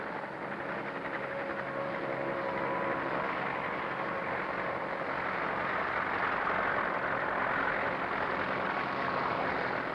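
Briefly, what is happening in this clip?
Small bubble-canopy helicopter running loud as it lifts off and flies overhead, the engine and rotor noise steady.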